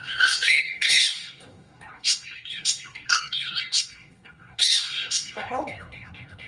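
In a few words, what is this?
parrot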